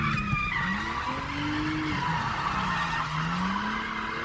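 Drift car heard from inside the cabin, its engine revs rising and falling while the tyres squeal throughout the slide.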